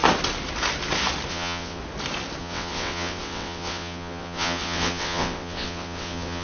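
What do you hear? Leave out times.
Cat wrestling a plush toy on a tiled floor: soft scuffling, rustling and light taps of paws and claws against the tiles and the fabric, coming in short bunches.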